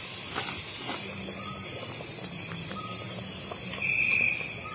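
Night insects, crickets among them, trilling in one steady high tone, with a brief second call about three and a half seconds in and a single light tick a little under half a second in.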